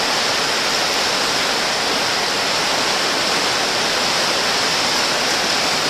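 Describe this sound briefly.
Whitewater river rapid rushing steadily, an even, unbroken hiss of fast broken water.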